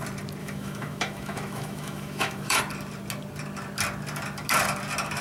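Electrical wires being handled and a plastic wire nut twisted off a splice: small scattered clicks and ticks, the sharpest about two and a half and four and a half seconds in.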